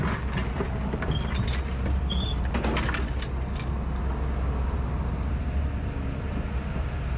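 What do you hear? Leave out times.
Diesel engines of John Deere track excavators running steadily.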